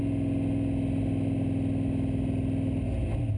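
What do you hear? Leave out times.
Formula Offroad buggy engine heard from inside the cockpit as the car drives the course.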